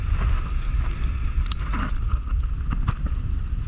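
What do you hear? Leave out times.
Wind buffeting the microphone over the wash of breaking surf on an ocean beach. Scattered sharp clicks run through it, with a thin steady whine.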